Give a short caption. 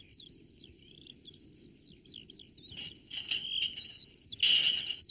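Small songbirds chirping and twittering in quick, high, overlapping calls, a soundtrack birdsong effect.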